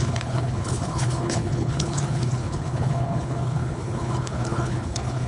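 Soft footsteps and the rustle of clothing against a handheld camera, with scattered light clicks, over a steady low hum.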